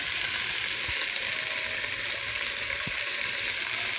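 Ground beef with sliced sausage, tomato and onion sizzling steadily as it fries in a pot, with a spatula stirring through it now and then.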